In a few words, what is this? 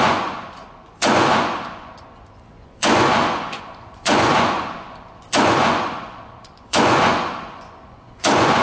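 pistol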